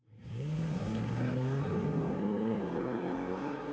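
A car engine revving up in one long pull, its pitch climbing steadily from about half a second in and dropping away right at the end.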